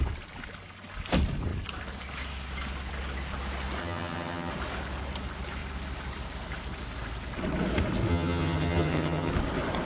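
Two sharp thumps on a boat's deck, then an engine idling with a steady low hum that grows louder about seven and a half seconds in.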